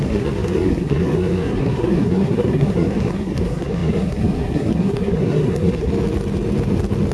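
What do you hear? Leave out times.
Jet airliner heard from inside the passenger cabin while it moves on the runway: a steady low rumble of engines and wheels.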